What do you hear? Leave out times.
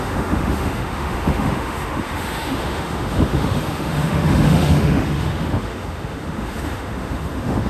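Road traffic noise heard on the move: wind buffeting the microphone over the steady rumble of engines and tyres.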